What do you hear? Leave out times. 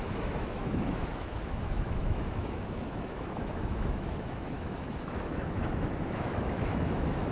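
Small waves breaking and washing in over shallow sand, a steady rushing surf, with wind rumbling on the microphone.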